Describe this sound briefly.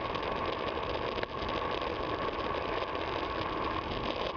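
Downhill longboard running fast on asphalt: a steady rush of wind on the board-mounted camera mixed with the roar of urethane wheels rolling on the road, with a few brief dips.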